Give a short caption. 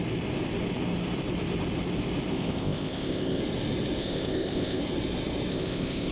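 MIG welder's arc crackling steadily as a bead is laid around a steel pin boss, over a steady low hum.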